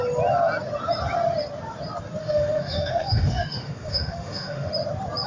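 Many caged spotted doves (derkuku) cooing together in a continuous, overlapping chorus. From about halfway, short high chirps repeat about three times a second over the cooing.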